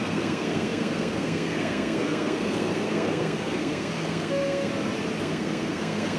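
R142A subway train standing in the station with its doors open, its ventilation and onboard equipment running with a steady hum over the platform's echoing din.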